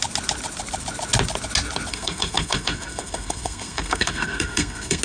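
Handheld WWS static grass applicator being shaken vigorously, its hopper of static grass fibres rattling in quick irregular clicks and ticks, with a few louder knocks among them.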